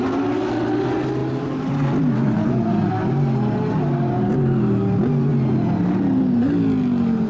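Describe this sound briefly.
GT3 race car engines passing trackside one after another, revving up through gear changes and dropping off on the brakes, their engine notes overlapping.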